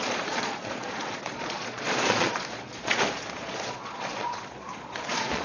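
Clear plastic garment bags rustling and crinkling as they are handled, with a couple of louder crackles about two and three seconds in.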